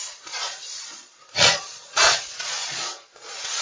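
Gloved hands smoothing wet mud plaster on a wall: faint rubbing, with two short swishes of a stroke across the surface about halfway through.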